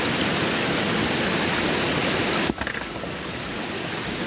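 Shallow stream water rushing steadily over rocks, with a brief break a little after halfway.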